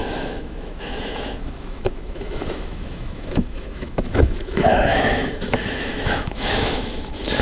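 A man breathing hard in the cold, with a few scattered knocks and crunches as the snow-covered wooden outer cover is lowered back onto the beehive.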